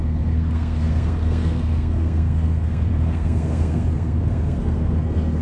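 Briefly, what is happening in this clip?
Small fishing boat's motor running steadily under way.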